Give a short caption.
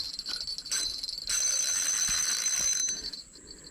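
Insects buzzing with high ringing tones.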